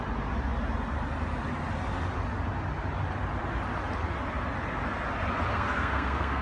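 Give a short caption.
Mercedes S63 AMG engine idling with a steady low hum.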